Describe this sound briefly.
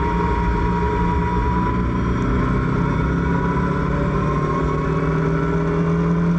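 Locost club racing car's engine running hard under acceleration, heard from the open cockpit.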